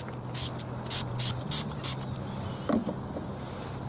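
Hand spray bottle squirting lubricant onto a plastic headlight lens in a quick run of about seven short hissing squirts over the first two seconds, wetting the lens for polishing. A single short knock follows about three seconds in.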